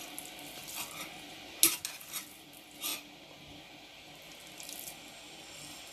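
Serving spoon clinking against the baking dish and plate as biryani is scooped out: a few scattered knocks, the loudest about one and a half seconds in and another about a second later, over a faint steady room hum.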